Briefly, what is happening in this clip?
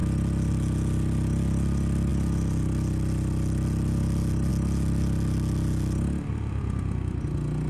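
Flux-core wire welder arc crackling and hissing while a Champion 3400 W inverter generator runs hard under the welding load.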